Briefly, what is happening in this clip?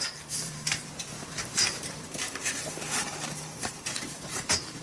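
Polyethylene carport cover rustling and Velcro straps being pulled apart and pressed on as they are fastened under the steel frame's base rail, with scattered small clicks and knocks.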